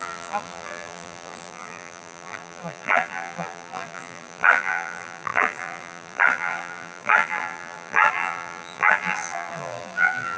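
A dog barking at its handler during foundation bite work. There are a few softer yips at first, then seven loud, sharp barks about a second apart, the last one near the end.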